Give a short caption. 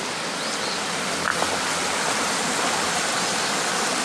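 Shallow rocky creek rushing over stones in small rapids: a steady, even rush of water.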